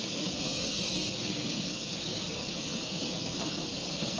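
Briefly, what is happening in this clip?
Distant diesel locomotive working uphill with a passenger train: a low rumble that grows slightly louder, under a steady hiss.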